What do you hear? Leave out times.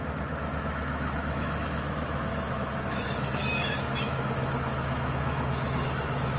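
Norfolk Southern diesel road-switcher locomotive running steadily as it moves a cut of autorack cars past, growing louder as it nears.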